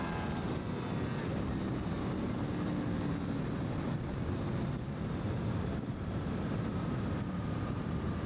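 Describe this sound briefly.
Sport motorcycle engine accelerating hard.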